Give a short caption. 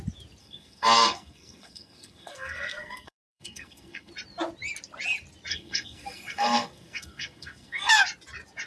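Domestic ducks and geese calling now and then, in a few short calls.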